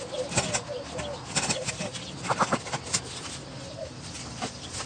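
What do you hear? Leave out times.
Gloved hands pressing damp refractory mix into a wooden mold: faint scraping with a few short knocks.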